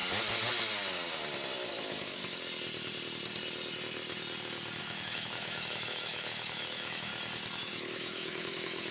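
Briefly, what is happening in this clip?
McCulloch Super Pro 80 chainsaw's two-stroke engine running after a top-end rebuild with a new piston, first settling and running steadily.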